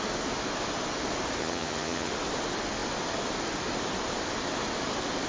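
Steady rush of creek water spilling over a low dam, an even roar with no breaks.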